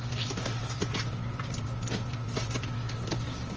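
Boiled crawfish being cracked and peeled by hand: faint scattered clicks and cracks of shells, over a steady low hum.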